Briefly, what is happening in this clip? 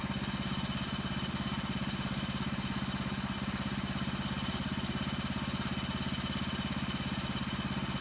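Woodland Mills portable sawmill's small gas engine idling steadily while the saw head is not cutting. A couple of brief knocks from the timber being handled.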